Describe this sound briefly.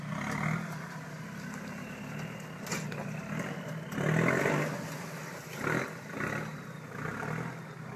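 Turbocharged Toyota Hilux's engine working hard off-road, a steady drone broken by about ten short, loud bursts of revving.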